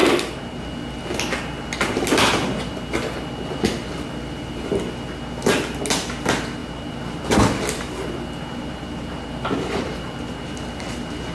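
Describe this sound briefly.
Scissors cutting through packing tape on a cardboard box, with the scrape of the blade along the seams and the cardboard flaps being pulled and knocked. The sound comes as irregular sharp clicks and knocks.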